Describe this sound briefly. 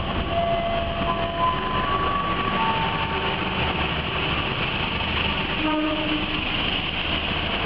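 CC204 diesel-electric locomotive hauling the Argo Anggrek passenger train through a station: a loud, steady rush of locomotive and coaches passing at speed.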